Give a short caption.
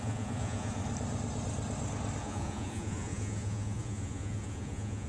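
Straight-piped Detroit Diesel 8V92TA, a two-stroke diesel V8, running steadily at a low, even speed.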